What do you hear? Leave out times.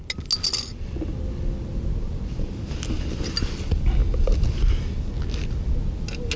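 Small metal screws and hardware clinking and rattling as they are handled and sorted by hand.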